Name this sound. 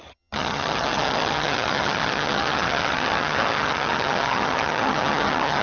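car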